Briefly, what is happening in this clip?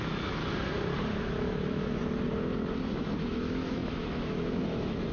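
Yamaha NMAX scooter's single-cylinder engine and GP2 Villain aftermarket exhaust running while riding in traffic at a fairly steady speed, its pitch wavering gently with the throttle, over wind and road noise. The rider complains that this muffler has started to rattle like a tin can.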